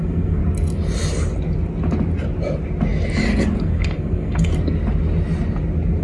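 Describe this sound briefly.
Close-up chewing and mouth sounds of someone eating a soft, moist cornbread dressing, with scattered sharp clicks, over a steady low hum.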